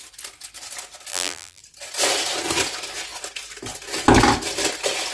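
Foil wrapper of a dark chocolate bar crinkling and rustling as it is peeled back, with small clicks of handling. About four seconds in, one sharp loud knock as a piece of chocolate is broken off into a saucepan.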